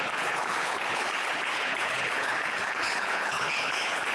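Spectators applauding a won point in a table tennis match: steady, dense clapping.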